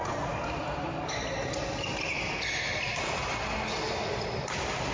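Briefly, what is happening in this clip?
Badminton play in an indoor hall: rackets hitting the shuttlecock in sharp strikes at irregular intervals, with a continuous bed of court noise.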